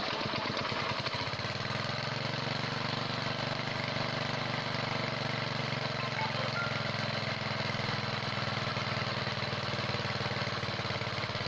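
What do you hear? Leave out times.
Small petrol engine of a high-pressure washer, converted to run on LPG from a 3 kg gas cylinder, being started.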